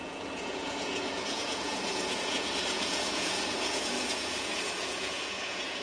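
Norfolk Southern diesel locomotive passing close at speed, followed by double-stack container cars: a steady loud rush of engine and steel wheels on rail, loudest in the middle.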